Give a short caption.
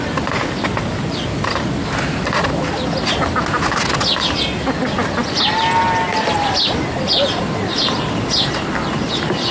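Rural outdoor ambience.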